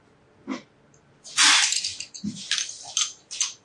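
A wrench working a small metal push-in fitting into an air manifold by hand: a handful of short scraping and clicking sounds, the loudest about one and a half seconds in.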